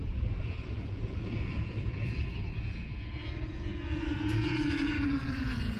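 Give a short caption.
Low steady rumble of wind or surf.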